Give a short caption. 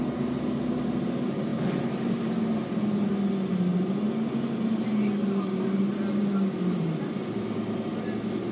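Diesel engine of a 2007 Orion VII city bus heard from inside the passenger cabin.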